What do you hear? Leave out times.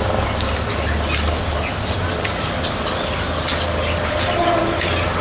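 Pruning shears snipping small bonsai twigs and leaves: a handful of short, sharp clicks at irregular intervals over a faint outdoor background.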